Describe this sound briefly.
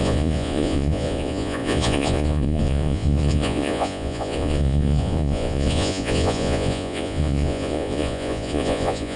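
Mountain bike riding down a dirt trail.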